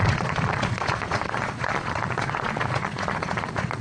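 Audience applauding: many separate hand claps that thin out near the end.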